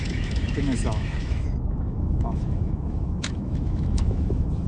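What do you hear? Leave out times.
Indistinct voices of people talking in the background over a steady low rumble, with scattered small clicks.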